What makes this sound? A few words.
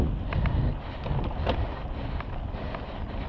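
mountain bike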